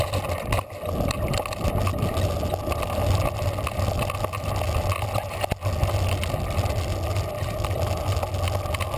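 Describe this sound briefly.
Continuous rush of wind over the camera microphone mixed with the rumble of mountain bike tyres running fast over a dirt singletrack.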